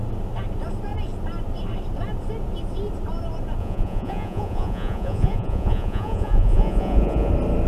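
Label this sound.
car interior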